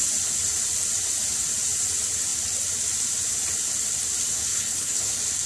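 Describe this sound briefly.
Curry sauce with freshly added base gravy sizzling steadily in an aluminium frying pan over a gas flame, a high hiss that slowly fades.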